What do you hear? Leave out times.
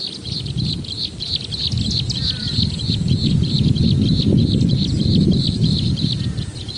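An insect, cricket-like, chirping in rapid even pulses.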